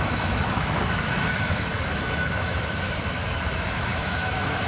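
Boeing 737-800's CFM56-7B turbofan engines running at taxi power: a steady rumble with a faint, even high whine over it.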